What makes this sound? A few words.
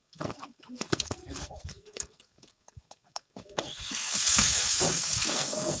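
pouring grain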